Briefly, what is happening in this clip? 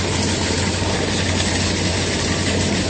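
A flooded river's fast brown water rushing steadily, a continuous even noise with a deep low rumble.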